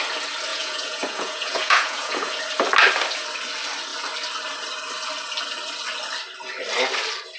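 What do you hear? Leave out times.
Kitchen faucet running a steady stream into a stainless steel sink while it is wiped down with a rag.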